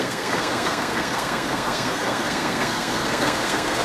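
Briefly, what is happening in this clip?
Steady thunderstorm rain: a continuous hiss scattered with many small ticks of drops striking close by.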